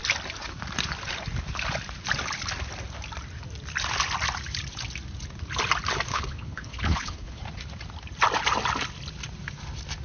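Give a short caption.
Hands splashing and sloshing in muddy water, in several short bursts.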